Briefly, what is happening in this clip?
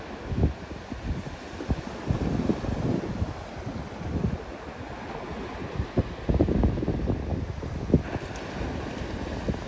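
Wind gusting against the microphone in irregular low rumbles, over the steady wash of surf breaking on the beach.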